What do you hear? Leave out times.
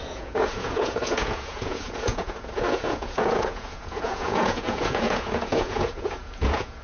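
An inflated latex balloon being knotted and handled by hand: irregular squeaks and rubbing of the stretched rubber.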